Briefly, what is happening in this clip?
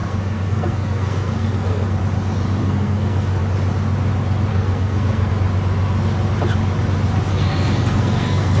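A steady, low engine drone that grows gradually louder.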